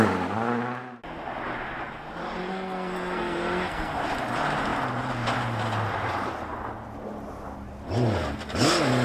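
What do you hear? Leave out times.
Rally cars on snow stages, engines revving hard with the pitch rising and falling through gear changes, in several short clips joined by abrupt cuts.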